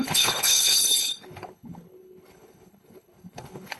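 Plastic flour bag crinkling as wheat flour is tipped out of it into a glass bowl, loud for the first second and a half, then stopping; after that only a few faint clinks.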